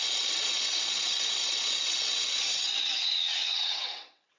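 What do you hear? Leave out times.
DeWalt angle grinder with a cutting wheel cutting off protruding steel bolt ends: a steady high whine under load.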